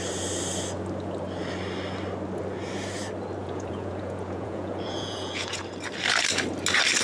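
Scraping and rustling from a hand digging at a mud crab's burrow under tree roots, over a steady low background noise. Two sharp, loud scrapes come about six and seven seconds in.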